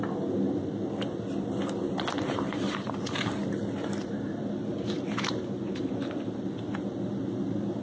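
Scattered small clicks and crackles over a steady low rumble, the sharpest click about five seconds in.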